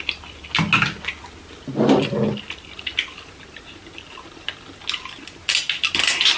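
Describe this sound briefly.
Close-miked eating of king crab legs: the shell cracking and snapping in scattered clicks.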